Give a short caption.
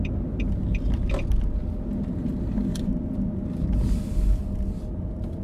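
Car cabin noise, a steady low rumble of engine and tyres while driving.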